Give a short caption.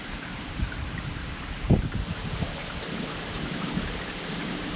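Steady rain falling, with low rumbles from handling of the camera's microphone.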